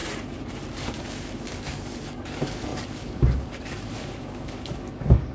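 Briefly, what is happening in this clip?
Clear plastic wrap crinkling as it is pulled off a box.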